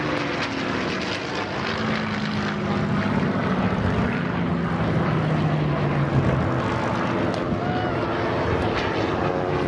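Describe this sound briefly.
Piston-engined propeller fighter aircraft flying a display pass.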